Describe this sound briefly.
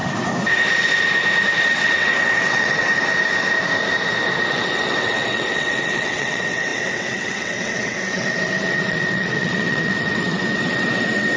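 F-16 fighter jet engines running at taxi power: a loud, steady jet whine with a high tone over a rushing noise.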